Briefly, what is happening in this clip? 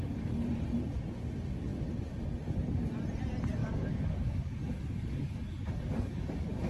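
Moving passenger train heard from its open doorway: steady rumble of wheels on the track.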